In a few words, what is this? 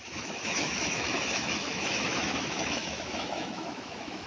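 waterfall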